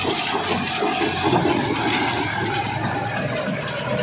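John Deere 5210 tractor working in deep paddy-field mud: its tyres and rotavator churn wet mud in a steady, noisy rush, with the engine running underneath.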